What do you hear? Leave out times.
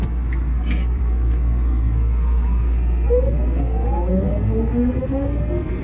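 JR West 207 series electric multiple unit, its VVVF inverter and traction motors whining in several parallel tones that rise steadily in pitch as the train accelerates away from a station stop. Under it is a steady low hum from the train's equipment.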